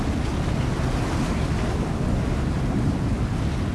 Lithuania, Nemeiksciai, at the dam
spring waters are furiuos